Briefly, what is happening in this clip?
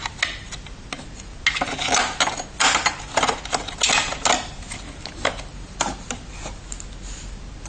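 Scattered clicks and light taps of small screws and the side cover plate being handled on a Bissell ProHeat 2X.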